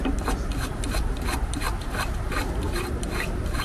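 A metal 16-flute pipe beveler being threaded by hand onto the flange of a stopped chop saw: irregular small clicks and scraping of metal threads, with gloved hands rubbing on the blade.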